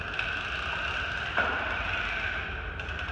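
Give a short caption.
Jada 1:16 toy RC drift cars' small electric motors whirring as they drive on a hard floor.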